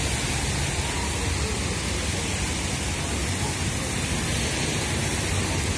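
Wind blowing over the microphone: a steady rushing hiss with an uneven low rumble of buffeting underneath.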